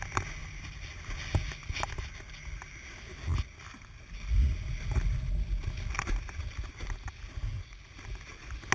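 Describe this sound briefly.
Kiteboard ride over choppy sea, heard from a camera on the kite's control bar: uneven wind buffeting with rushing water and spray that swells and eases in surges, and scattered sharp knocks.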